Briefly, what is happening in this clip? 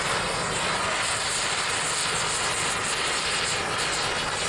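Oxy-fuel gas torch flame hissing steadily as it heats a steel rivet on a truck chassis frame rail.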